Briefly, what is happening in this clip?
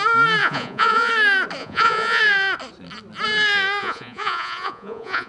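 A 17-day-old infant crying hard.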